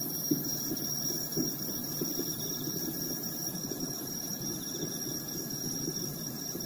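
Distant jet airliner passing overhead: a low, uneven rumble with a few soft thumps in it. A steady high insect chirr runs behind it.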